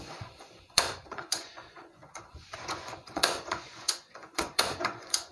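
Automatic gas stove's igniter knob clicking repeatedly at an uneven pace. This is the igniter of the largest burner, which is not working.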